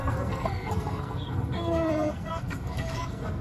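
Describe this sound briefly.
A flock of backyard hens and roosters clucking and calling as they feed on kitchen scraps.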